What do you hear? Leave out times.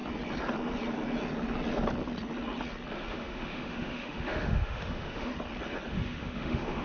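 Mountain bike rolling down a dry, rutted dirt trail: tyres running over the dirt and wind rushing over the camera microphone.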